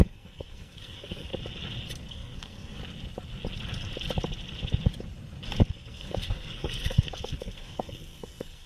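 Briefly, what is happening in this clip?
Mountain bike descending a dirt flow trail: a steady rumble of tyres and frame rattle, with several sharp knocks as the bike lands off small jumps and bumps.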